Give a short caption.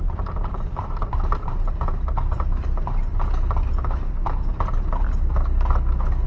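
A carriage horse's hooves clip-clopping on a paved street as it pulls a buggy, over a steady low rumble.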